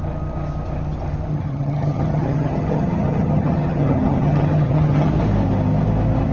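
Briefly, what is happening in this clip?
Volvo B9TL double-decker bus's engine and loud cooling fan running, heard from the upper deck as the bus drives.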